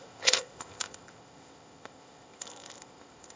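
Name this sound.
rifle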